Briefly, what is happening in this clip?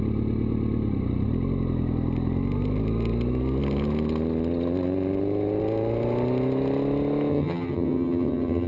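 Motorcycle engine cruising at a steady speed.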